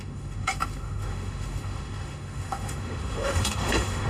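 Steady low engine hum, with three sharp metallic clicks: one at the start, one less than a second in, and one near the end.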